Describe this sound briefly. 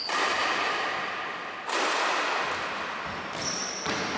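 Badminton rally in a large, echoing hall: a string of sharp racket strikes on the shuttlecock, each ringing on in the room, with brief shoe squeaks and footfalls on the wooden court.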